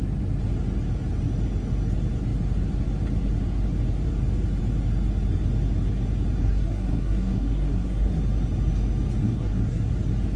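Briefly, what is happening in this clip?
Steady low rumble of cabin noise inside a Boeing 737-900ER jet airliner, from its engines.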